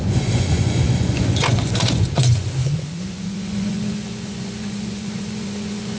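Inside a stopped car: a short hiss, then several sharp clicks and knocks, then a low steady hum that rises into place about two and a half seconds in.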